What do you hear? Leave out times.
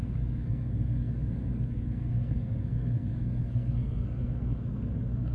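Dometic 13.5K BTU rooftop air conditioner running with its compressor on, a steady low hum.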